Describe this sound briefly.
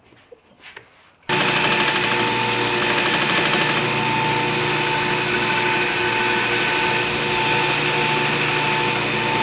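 Scattered light clicks and taps of handling on a wooden workbench.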